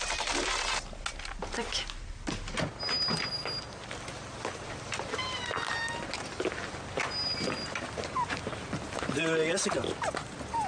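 A shootout recording played back from a recording wristwatch: a scatter of sharp, shot-like cracks with shouting voices, and two short high beeps about four seconds apart.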